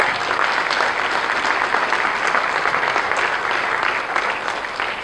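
Audience applause, many hands clapping at once, dying away near the end.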